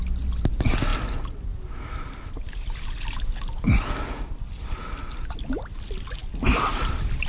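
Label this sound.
water splashing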